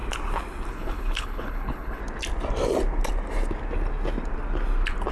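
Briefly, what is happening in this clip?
A person chewing and biting boiled pork ribs and sinigang close to a clip-on microphone: a continuous run of wet smacks and short mouth clicks, with a few louder mouth sounds spread through.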